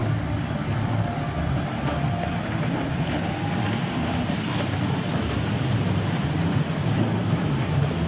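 Several stand-up racing jet skis running at speed through a turn, their engines droning over the rush of water and spray.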